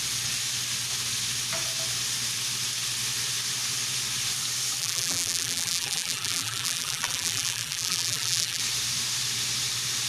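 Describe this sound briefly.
Chicken gizzards sizzling in hot oil in a frying pan with onions and garlic, stirred with a spatula that scrapes and clicks against the pan now and then. A steady low hum runs underneath.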